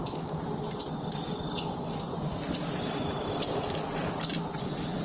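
Small birds chirping: short, high chips about once a second over a faint, steady low hum.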